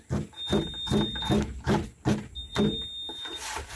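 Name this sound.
tractor buzzer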